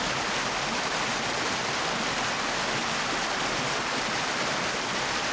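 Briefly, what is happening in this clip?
Small creek running: a steady, even sound of flowing water.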